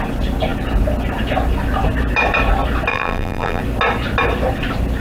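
A metal fork scraping and tapping inside a small metal saucepan as garlic butter is scooped out. Light scrapes are followed, from about two and a half to four and a half seconds in, by a handful of sharp, ringing clinks.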